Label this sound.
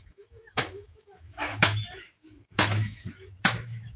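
hoe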